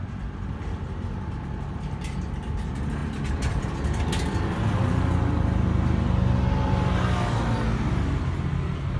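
A vehicle passes by, building to its loudest about five and a half to six and a half seconds in, its pitch falling sharply as it goes past. A few sharp clicks come between one and a half and four seconds in.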